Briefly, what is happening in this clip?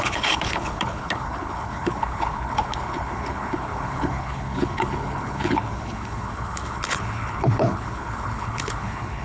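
Scattered plastic clicks, taps and light rattles from handling a Skoda Fabia hazard light switch.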